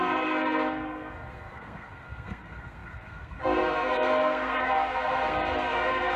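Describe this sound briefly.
Diesel freight locomotive's air horn sounding a chord of several notes.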